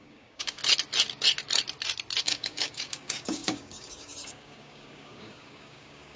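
Seasoning shaker rattling as it is shaken over a raw steak, about seven quick shakes a second for some three seconds. It starts about half a second in and ends with a dull knock.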